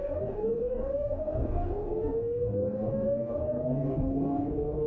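Tokyu 9000 series train's early Hitachi GTO-VVVF inverter whining as the motors accelerate. Several tones rise steadily in pitch over the low rumble of the running train.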